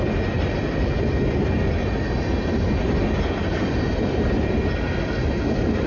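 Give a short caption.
Freight train of coal hopper cars rolling past, steel wheels clattering over the rails.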